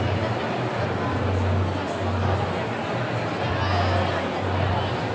Piazza delle Vettovaglie, Pisa PI, Italien - Piazza delle Vettovaglie (22:00)
by night on the piazza delle vettovaglie. people having drinks, laughing and chatting till the last bar closes. water buckets being filled and emptied. glass shattering. air humming.
Pisa PI, Italy, 6 October